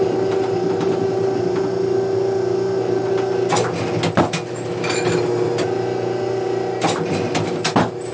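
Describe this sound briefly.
Automatic trap clay-target thrower humming steadily.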